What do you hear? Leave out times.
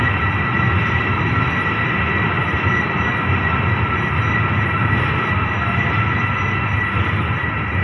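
Passenger train rolling slowly through the station, heard from on board.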